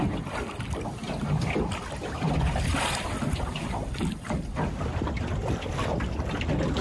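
Water rushing and splashing along the hull of a small Scamp sailing dinghy under sail, with wind buffeting the microphone. It gets louder about two and a half seconds in.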